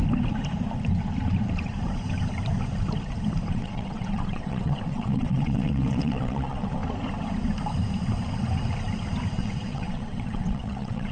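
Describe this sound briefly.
Scuba divers' exhaled bubbles, heard underwater.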